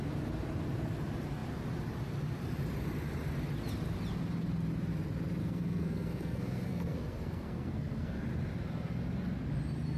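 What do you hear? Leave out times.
Steady low rumble of city road traffic.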